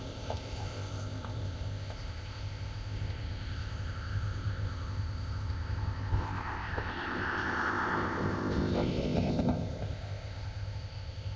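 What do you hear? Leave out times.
Road traffic passing at an intersection, tyres hissing on wet pavement. Two vehicles swell past.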